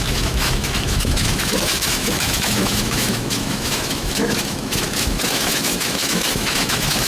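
White-tailed buck moving fast through dry fallen leaves: a dense, irregular crunching and rustling of hooves in the leaf litter.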